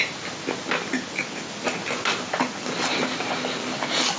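A person chewing a mouthful of fried chicken sandwich on donut buns, close to the microphone: soft, irregular mouth clicks and wet smacks.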